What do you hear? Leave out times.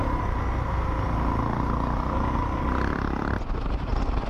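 Dirt bike engine running hard on a sandy trail, heard from a camera on the bike, with wind and the clatter of tyres on dirt and gravel mixed in. The engine note rises and falls with throttle and gear changes.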